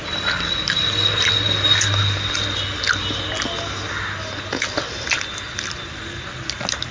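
Eating by hand: wet clicks and smacks of chewing and of fingers working rice into pomfret (rupchanda) fish curry, scattered irregularly.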